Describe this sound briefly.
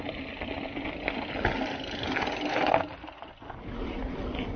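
Mountain bike rolling along a dirt and gravel trail: steady tyre and rolling noise with the bike rattling, and sharp knocks over bumps.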